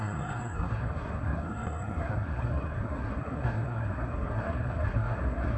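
Container freight train rolling past: a steady low rumble of the wagons on the rails, with faint wheel clicks.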